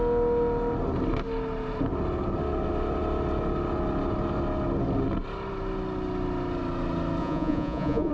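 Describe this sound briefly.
Ferrari 812 GTS's naturally aspirated V12 through a Novitec aftermarket exhaust, heard from the driver's seat while driving: the engine note climbs under acceleration and falls off when lifting.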